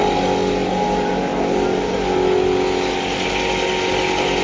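An engine running steadily, giving a hum of several held tones.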